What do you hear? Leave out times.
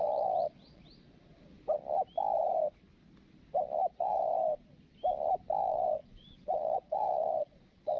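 Spotted dove cooing over and over as a lure call.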